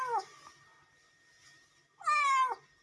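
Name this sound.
kitten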